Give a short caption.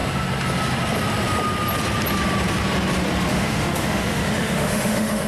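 Union Pacific wide-cab diesel locomotive no. 1848 passing close by under power.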